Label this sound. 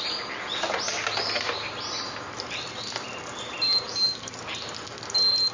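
bird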